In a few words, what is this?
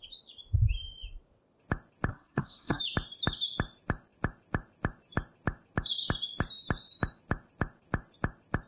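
birds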